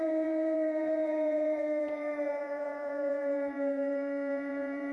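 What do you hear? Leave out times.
A single long howl.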